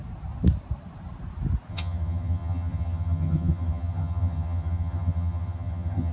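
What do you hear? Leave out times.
Knocks from a long stick that a small child is swinging and banging about.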